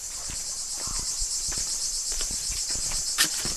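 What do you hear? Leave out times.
A long brass slide bolt on a wooden door is drawn back and the door swung open.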